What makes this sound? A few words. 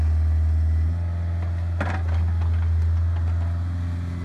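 excavator engine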